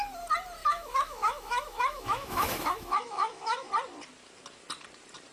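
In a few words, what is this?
cat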